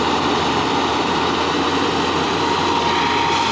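Hitachi hydraulic excavator's diesel engine running steadily under load as the machine carries a hanging air compressor over rough ground. A thin whine joins about two and a half seconds in.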